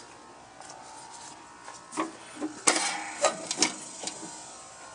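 Clunks and rattles of the brake linkage on a Snapper rear-engine riding mower as the parking brake is released. The knocks come in a cluster about one and a half seconds in and are done by the end.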